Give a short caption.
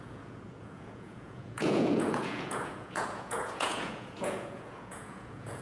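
Table tennis rally.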